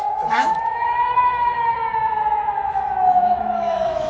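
Civil-defence air-raid siren wailing: its pitch rises slowly for about a second and a half, then falls slowly again.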